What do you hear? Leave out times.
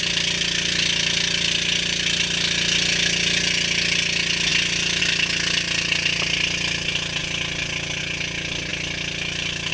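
Engine of a motorised outrigger boat (bangka) running steadily under way, with the steady hiss of the wake and spray over the hull.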